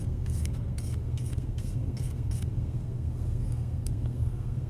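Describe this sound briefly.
Paintbrush dabbing and brushing black paint onto a cardboard star.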